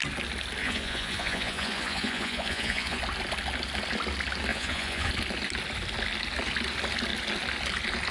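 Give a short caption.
Steady trickling and rushing of water in a concrete irrigation canal, with a sharp click now and then.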